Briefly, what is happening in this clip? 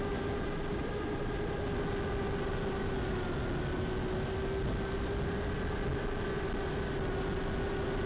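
Brushless motors and four-bladed props of a small FPV quad (Xing 1404 motors) buzzing in flight, picked up by the Zeus Nano VTX's onboard microphone: a loud, steady motor whine that dips briefly in pitch a few times, over a heavy hiss, with nothing above the mid treble, as through a small transmitter mic.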